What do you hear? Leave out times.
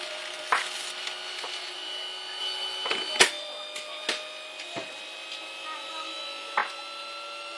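Pacemaker cricket bowling machine whining steadily.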